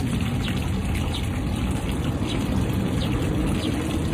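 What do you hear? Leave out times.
Water running and trickling steadily in a concrete-lined channel beside a paddy field.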